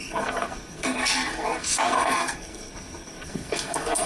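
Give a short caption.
Metal ladle stirring thick curry gravy in a large metal kadai, swishing through it and scraping and knocking against the pan in several short bursts. The curd-added gravy is being stirred continuously until it comes to the boil.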